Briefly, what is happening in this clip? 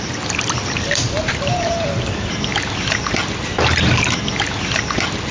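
Water sloshing and trickling as chicken pieces are washed by hand in a metal bowl.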